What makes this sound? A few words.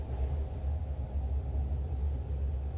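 airplane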